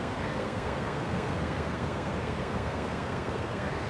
Τα Παπάκια, Πινδάρου, Ξάνθη, Ελλάδα - Park Nisaki/ Πάρκο Νησάκι- 11:00
River flow, people talking distant, rooster crowing.
Περιφερειακή Ενότητα Ξάνθης, Περιφέρεια Ανατολικής Μακεδονίας και Θράκης, Αποκεντρωμένη Διοίκηση Μακεδονίας - Θράκης, 12 May 2020, 11:00